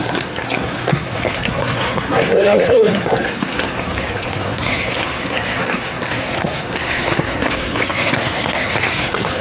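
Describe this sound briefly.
Footsteps of a group of runners passing close by on a paved path: many quick, irregular footfalls throughout, with brief snatches of voices.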